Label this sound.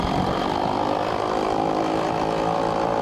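impact driver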